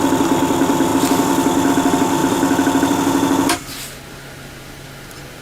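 Small electric drive motor of a belt-driven watchmaker's lathe running with a steady hum and a fast, even pulse, then switched off about three and a half seconds in: the hum cuts off abruptly.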